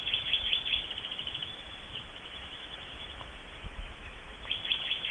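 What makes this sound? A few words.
barn owl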